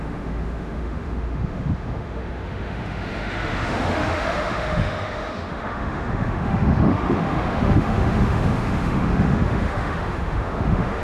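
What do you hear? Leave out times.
Road traffic: cars passing one after another in a steady wash of tyre and engine noise.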